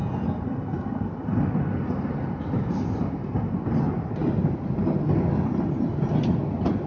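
Jet airliner cabin noise at cruise: a steady, dense rumble from the engines and the airflow past the fuselage.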